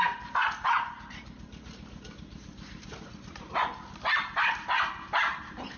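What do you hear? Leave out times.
Small dog barking in quick, sharp, high-pitched runs.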